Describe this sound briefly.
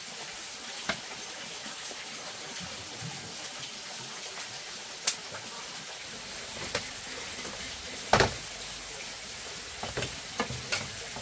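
Scattered sharp clicks and knocks.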